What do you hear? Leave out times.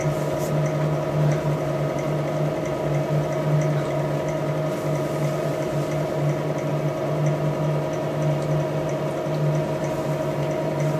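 Steady background hum with several held tones and a few faint ticks: room noise, with no programme sound.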